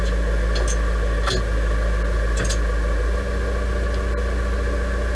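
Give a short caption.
Deutz-Fahr 5100G tractor engine idling steadily, heard from inside the cab, with a few sharp clicks.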